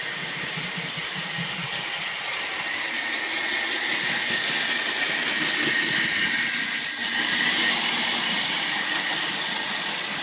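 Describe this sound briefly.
H0-scale model train, a model NSB Di 3 diesel locomotive hauling coaches, running on the layout.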